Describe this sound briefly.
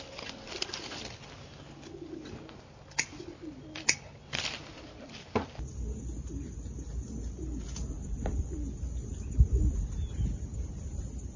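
A garden rake scratching and clicking over dirt and cut branches.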